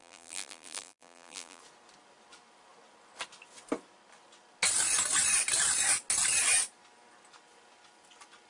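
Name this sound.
frying food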